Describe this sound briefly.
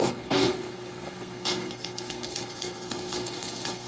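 Tarot deck handled against a wooden table.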